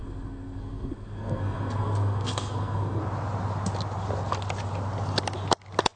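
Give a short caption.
Camcorder handling and zoom noise: a steady whir as the lens zooms.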